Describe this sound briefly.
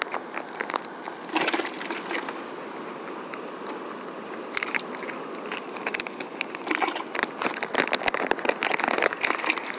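Freshly caught akule (bigeye scad) flapping in a bucket of water.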